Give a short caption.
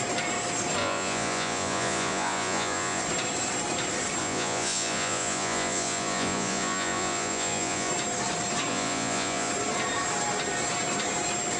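JANDI'S GF-R812E/SVA bag-on-roll making machine running: dense, steady mechanical clatter from its rollers and feed.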